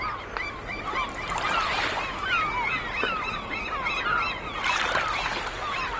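A flock of birds calling, a dense chorus of many short, overlapping calls with no break. Brief soft swells of hiss come about two seconds and four and a half seconds in.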